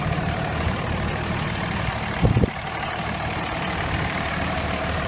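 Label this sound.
diesel engine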